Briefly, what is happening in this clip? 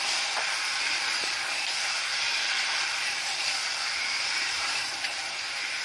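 Thick onion-tomato masala sizzling in a pot as pieces of boiled egg are stirred and turned through it with a plastic spatula: a steady frying hiss with a few faint scrapes and taps.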